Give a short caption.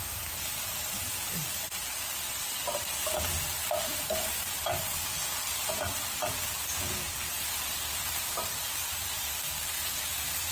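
Button mushrooms and halved tomatoes sizzling steadily as they fry in butter in a nonstick frying pan.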